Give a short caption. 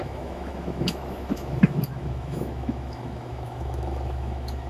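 A person eating grilled chicken intestines and rice by hand from a plastic container: scattered small clicks and taps of chewing and handling food, over a steady low hum.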